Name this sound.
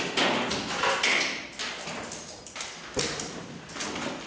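door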